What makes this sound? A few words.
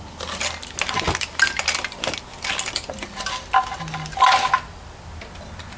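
hoses and wiring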